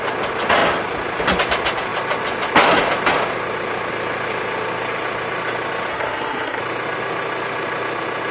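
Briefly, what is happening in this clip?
Tractor engine running steadily behind a tractor-mounted log winch, with several sharp knocks from the winch gear.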